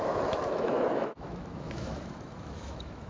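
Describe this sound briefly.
Steady road traffic rumble from an elevated highway overhead.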